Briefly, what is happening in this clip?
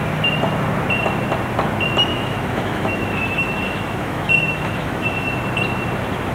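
Bell miners (bell birds) calling.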